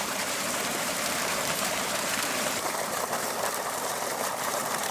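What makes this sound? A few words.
water stream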